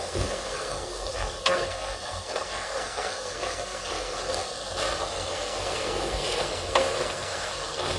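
Silicone spatula stirring a wet red-chilli spice masala that is sizzling in hot oil in a non-stick kadai: a steady sizzle with scraping. A couple of sharp clicks come about one and a half seconds in and again near the end.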